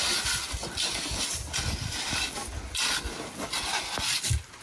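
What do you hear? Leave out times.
A rake scraping across a loose dirt floor in irregular strokes.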